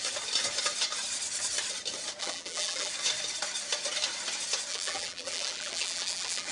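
Wire whisk beating a vinaigrette of mustard, red wine vinegar and oil in a stainless steel bowl: a continuous rapid swishing and scraping of the wires against the metal as the dressing is emulsified.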